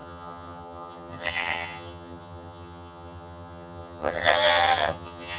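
Goats bleating: a short bleat about one and a half seconds in, then a louder, longer bleat with a quavering pitch near the end, followed by a brief bleat.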